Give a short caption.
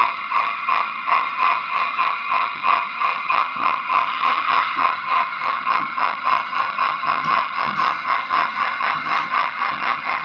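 O scale model geared steam logging locomotive chuffing as it pulls loaded log cars away.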